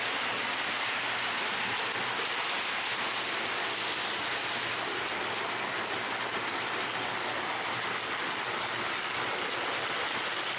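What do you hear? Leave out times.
Lionel O27 model trains running on three-rail track: a steady, even rattle of metal wheels rolling over the rails.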